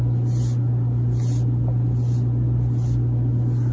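A steady low hum, with a few faint soft swishes as wool-blend yarn is drawn with a tapestry needle through the stitches of a crochet square.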